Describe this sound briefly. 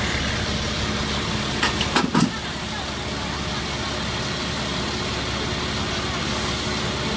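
Steady low hum of idling vehicle engines in city street noise.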